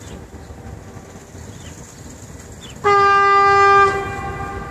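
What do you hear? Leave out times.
Electric locomotive horn.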